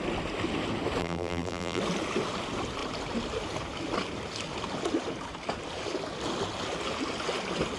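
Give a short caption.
Small sea waves lapping and splashing against shoreline rocks, a steady wash with many small crackles.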